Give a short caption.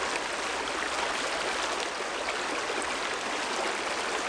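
Small rocky creek running, a steady rush of water over stones.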